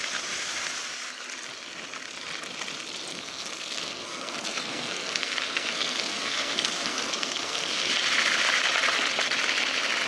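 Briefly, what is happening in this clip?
Mountain bike tyres rolling over a gravel dirt road at riding speed.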